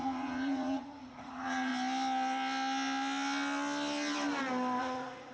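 Peugeot 106 S16 rally car's high-revving 1.6-litre 16-valve four-cylinder engine at full throttle as it drives past. The note dips briefly about half a second in, holds steady again, then falls in pitch and fades as the car goes by.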